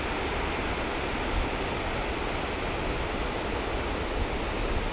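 Creek water running steadily: an even, unbroken rushing noise.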